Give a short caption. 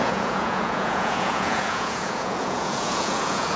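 Diesel locomotive engine running steadily as the freight train moves along the track.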